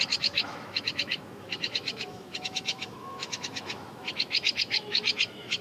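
Baby myna chick calling: short bursts of rapid, high, harsh notes, about eight bursts in quick succession with brief gaps.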